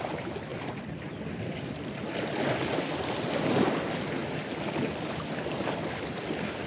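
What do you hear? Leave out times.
Small lake waves lapping against the shore in a steady wash.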